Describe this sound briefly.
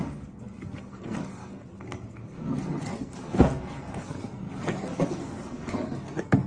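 Cardboard box and moulded pulp packaging being handled: irregular knocks and thuds with rustling of plastic wrap and paper.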